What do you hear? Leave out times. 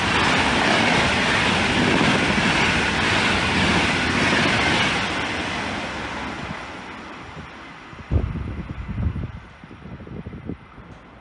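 Electric-hauled passenger train passing through the station at speed.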